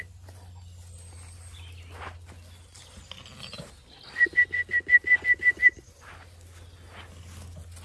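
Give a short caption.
Mouth calls to coax a ewe and lamb along: four quick tongue clicks.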